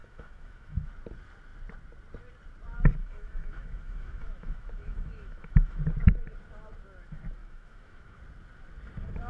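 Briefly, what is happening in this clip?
Water slapping and splashing against a sailing catamaran's hull as it moves through choppy sea, with wind rumbling on the microphone. Irregular sharp knocks and splashes come throughout.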